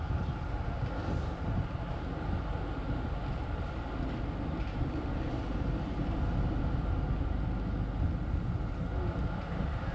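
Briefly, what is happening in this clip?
Melbourne Z-class tram running, heard on board: a steady rumble of wheels on rails and running gear.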